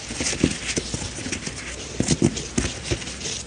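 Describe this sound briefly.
Irregular soft knocks and rustling of a foam sleeping pad being handled and folded up by hand.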